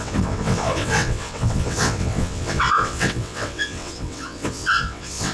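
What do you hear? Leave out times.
Two small dogs play-fighting: low growls and a few short yips.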